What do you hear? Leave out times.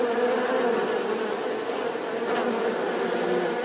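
Many bees buzzing together in a steady, dense hum that never breaks.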